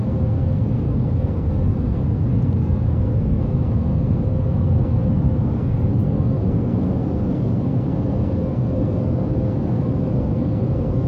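Automatic brush car wash working over the car, heard from inside the cabin: a steady, loud rush of water spray and machinery on the body, with a steady hum.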